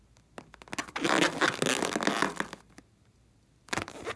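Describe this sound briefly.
Slime-filled rubber balloons squeezed and snipped open with scissors, the slime squirting and spilling out of them.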